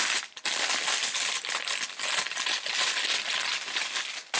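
Plastic wrapping crinkling and rustling as it is handled, with a sharp crackle at the start and another near the end.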